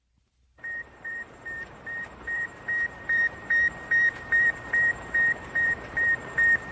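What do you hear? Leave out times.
Sputnik 1's radio signal.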